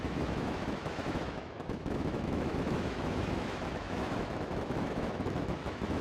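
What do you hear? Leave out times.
Aerial fireworks going off in a dense barrage of bursts and crackle.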